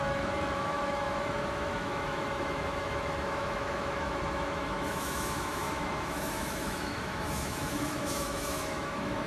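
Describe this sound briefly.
Workshop machinery running steadily.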